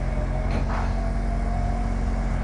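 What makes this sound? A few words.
car engine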